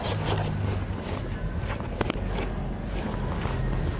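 Steady low rumble of wind on the microphone, with two sharp clacks about two seconds in as a pile of sandals and shoes is handled.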